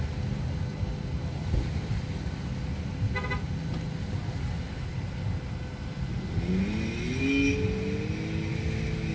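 Engines at a boat ramp idling with a steady low rumble. About six and a half seconds in, one engine revs up, holds and drops back down, and another rev rises near the end. There is a short beep or toot about three and a half seconds in.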